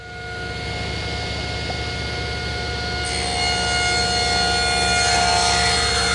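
Table saw running with a steady hum and whine. About three seconds in, the blade starts ripping a walnut board lengthwise, adding a higher, rougher cutting noise.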